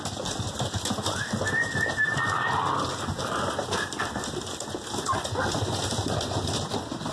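Rottweiler–Newfoundland cross puppies' paws and claws clicking and scrabbling on a wood floor as the litter crowds about, with a thin high puppy whine about one and a half seconds in and short whimpers a few times after.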